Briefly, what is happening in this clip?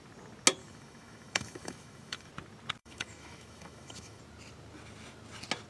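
A scattering of sharp clicks and light knocks over a quiet background.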